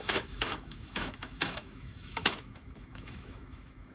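Thin plastic protective film crackling in a run of small clicks as it is peeled off a motherboard's rear I/O cover and handled, with one sharper click about two and a half seconds in. After that only faint ticks of handling remain.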